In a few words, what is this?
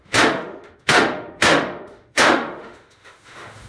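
shotgun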